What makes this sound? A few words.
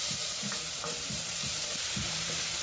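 frying food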